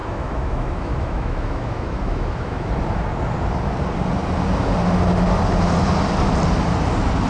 Spring St SE, Smyrna, GA, USA - Recording In A Gazebo
A recording of Smyrna Market Village as heard from under a gazebo. There are lots of traffic sounds around this area, but you can also hear some sounds coming from nearby shops.